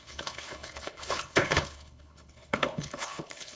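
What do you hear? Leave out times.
A cardboard product box and plastic packaging being handled.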